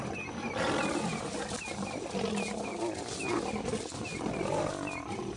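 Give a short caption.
Lions snarling and growling in a fight: lionesses driving back a male lion.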